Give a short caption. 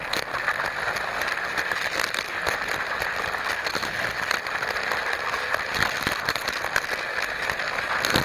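Hot Wheels Sizzlers car running at speed along plastic fat track, picked up by a camera riding on the car. Its small battery-powered electric motor gives a steady high whir, with frequent small clicks and rattles from the wheels and body on the track.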